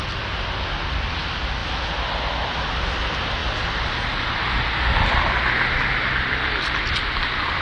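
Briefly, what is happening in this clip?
Street traffic.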